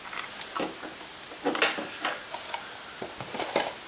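Handling noise from a paperboard storage drawer: scattered light taps and scrapes, with one sharper knock near the end.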